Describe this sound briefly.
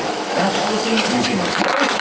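A baby's soft, wavering babbling and humming while he handles and chews a paper postcard. The card's paper crackles in many sharp little clicks.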